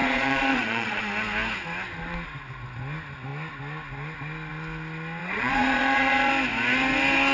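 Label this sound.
snowmobile engine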